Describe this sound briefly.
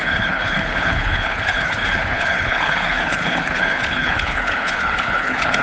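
Electric mountain bike's motor whining steadily under load on an uphill climb, its pitch wavering slightly, over a low rumble of tyres on packed snow.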